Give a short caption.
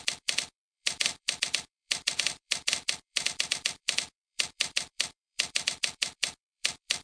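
Typewriter key clacks played by a typewriter-themed word processor, one clack per keystroke. They come in quick runs of several strikes, one run per typed word.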